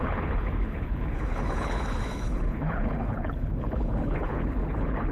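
A steady, dense rumbling noise with no clear rhythm or strokes.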